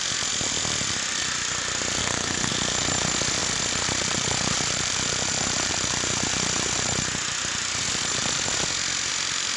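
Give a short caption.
Several corded electric demolition hammers breaking concrete at once, a continuous dense hammering.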